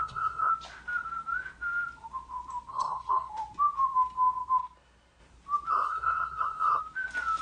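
A person whistling a wavering tune, with a short break a little past halfway. Near the end comes a brief burst of rustling and knocking, the loudest part.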